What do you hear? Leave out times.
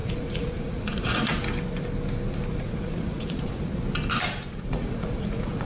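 Bolts clinking as they are taken from a handful and set into the bolt holes of a ZF 5HP24 transmission valve body.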